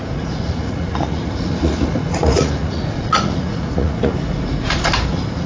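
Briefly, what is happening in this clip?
Jars and containers being handled and set down on a kitchen counter: scattered sharp clicks and knocks, several coming in pairs.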